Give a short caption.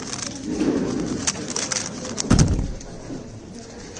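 Rapid clicking of a 3x3 speed cube being turned fast.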